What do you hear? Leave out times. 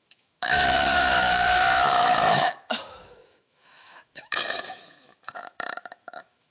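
A woman burping.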